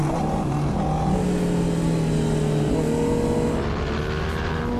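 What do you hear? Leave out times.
Sport motorcycle engines running hard at racing speed, heard from onboard with heavy wind rush on the microphone. The engine note climbs and drops in steps as the rider shifts up through the gears.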